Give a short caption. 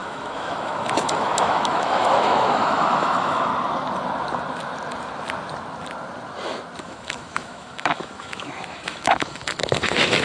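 Footsteps and scattered sharp clicks from walking dogs on leashes along a concrete sidewalk.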